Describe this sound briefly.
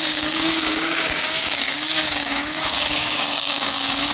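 Parkside PRT 550 A3 electric string trimmer running and cutting grass: its 550 W motor whines steadily, the pitch dipping briefly again and again as the spinning line bites into tall grass, over a hiss of line striking the grass.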